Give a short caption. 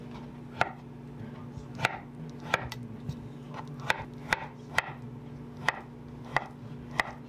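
Kitchen knife chopping on a wooden cutting board.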